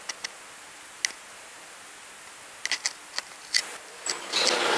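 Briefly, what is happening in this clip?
Elevator car standing with its doors open: mostly quiet.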